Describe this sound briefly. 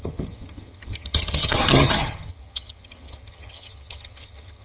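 Sliced bell pepper strips rustling as gloved hands spread them over the vegetables in a ceramic baking dish.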